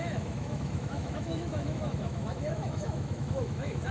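Motorcycle engine running steadily with a fast, even low pulse, with voices of people in the background.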